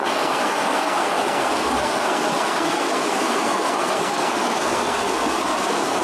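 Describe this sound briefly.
Steady rush of flowing water, like a stream running.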